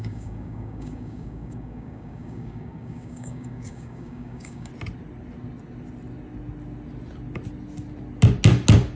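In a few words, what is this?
knock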